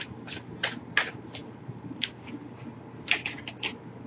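A deck of tarot cards being shuffled by hand: a run of light, irregular card snaps, a few a second, with a quicker cluster near the end.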